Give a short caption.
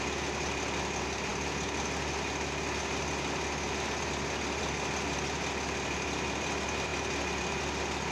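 Subway vacuum train's machinery running in a steady, loud drone beside the platform.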